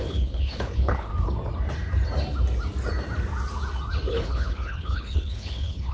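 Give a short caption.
Birds chirping now and then over a steady low rumble of outdoor background noise.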